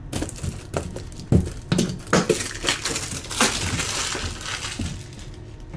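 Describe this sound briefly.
Trading-card packaging being handled.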